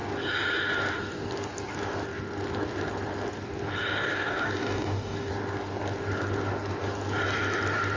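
A person breathing close to the microphone: three slow breaths about three and a half seconds apart, over a faint steady hum.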